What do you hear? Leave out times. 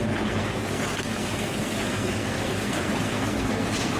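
Steady, loud kitchen noise while spinach is stirred with a spatula in a steel saucepan on an induction hob, with a couple of brief clicks.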